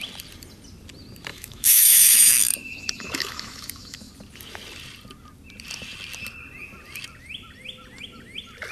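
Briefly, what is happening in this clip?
Spinning reel ticking in short repeated runs while a hooked largemouth bass is fought on light tackle, the fish pulling line against the drag.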